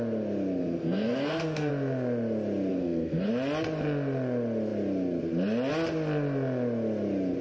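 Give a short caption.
BMW F10 523i's naturally aspirated straight-six revved through an aftermarket X-pipe exhaust with dual vacuum-valve mufflers and quad tips, valves open.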